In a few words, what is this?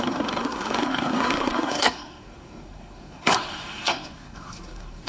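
tape recorder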